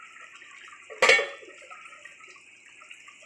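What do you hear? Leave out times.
Metal pressure cooker lid being taken off and handled, with scattered clanks.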